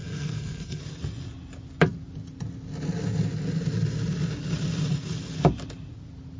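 A chef's knife slicing down through kinetic sand with a soft, gritty hiss, and the blade clicking sharply against the table twice, about two seconds in and again about five and a half seconds in.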